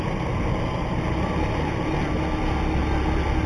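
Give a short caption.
Motorcycle underway on the road, its engine running under a steady rush of wind and road noise, heard through an action camera's add-on microphone.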